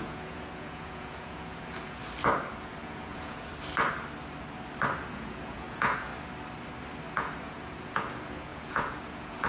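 Kitchen knife chopping through a white onion onto a wooden cutting board: eight sharp knocks about a second apart, each ringing briefly, coming a little quicker toward the end.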